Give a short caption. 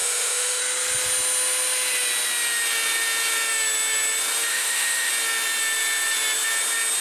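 Dremel rotary tool running with a small wire brush wheel, scrubbing flux off a freshly silver-soldered joint: a steady high whine that wavers slightly in pitch, over a hiss from the brush.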